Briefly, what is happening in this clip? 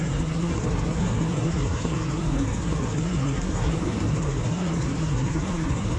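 Helicopter in flight: a steady, loud drone of engine and rotor noise with a strong low hum, unchanging throughout.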